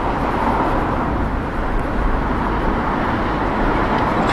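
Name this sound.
traffic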